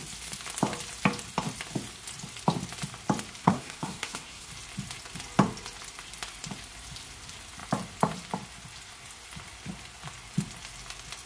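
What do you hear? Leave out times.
Onions and freshly added garlic sizzling in hot olive oil in a wok, with a steady frying hiss. A wooden spatula stirs them, knocking and scraping on the pan in frequent short clicks.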